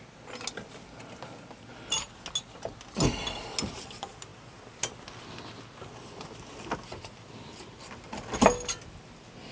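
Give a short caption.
Metal tools and loose engine parts clinking and rattling in the engine bay of a Mercruiser 5.0 V8 under teardown.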